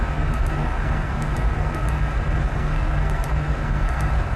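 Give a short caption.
Computer mouse clicking, about six quick pairs of faint clicks spread through, over a steady low hum and hiss.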